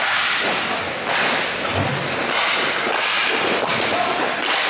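Roller hockey play on an indoor rink: a run of sharp swishing scrapes about a second apart, from skates and sticks on the rink surface, with sharp clicks of sticks and puck in between.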